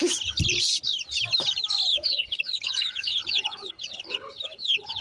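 Young chickens peeping steadily: quick, high, falling cheeps, several a second, thinning out toward the end. A brief rustle comes in the first second.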